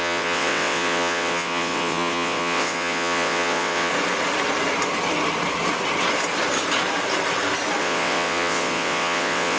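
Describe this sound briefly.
Nut-tapping machine running steadily as its motor-driven spindle turns a tap that cuts threads in steel nuts.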